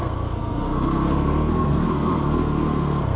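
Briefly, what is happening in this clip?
Dirt bike engine running under load on a trail ride, its note climbing and dropping repeatedly as the throttle is opened and closed.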